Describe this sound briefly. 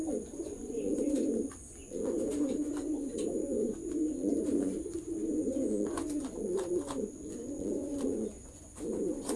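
Several caged fancy pigeons cooing, one low coo after another, overlapping with no break.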